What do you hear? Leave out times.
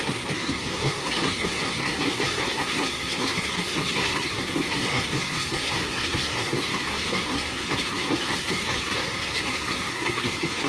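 Mobile jaw crusher at work: its engine runs steadily while stone clatters continuously through the crusher jaws and off the conveyor into a tractor trolley.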